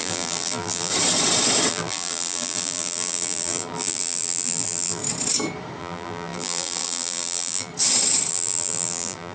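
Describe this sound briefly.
Wood being cut and scraped on a wood lathe.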